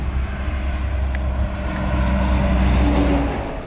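A distant engine drone that swells to its loudest about three seconds in and then fades, over a steady low rumble.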